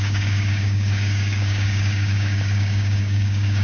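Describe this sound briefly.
Shoe finishing machine's electric motor running steadily with a low hum, its brush wheels spinning. A brushing hiss comes and goes in several spells as an inked leather shoe is pressed against a rotating brush to smooth and finish it.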